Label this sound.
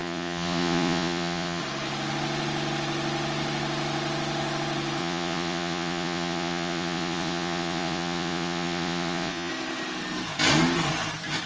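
car engine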